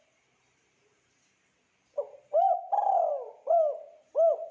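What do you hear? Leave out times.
Spotted dove cooing.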